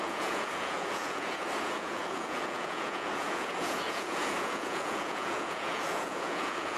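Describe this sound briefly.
Moscow Metro 81-717/714 "Nomernoy" train heard from inside the car, running at speed through a tunnel: loud, steady wheel and traction-motor noise with scattered clicks from the rails.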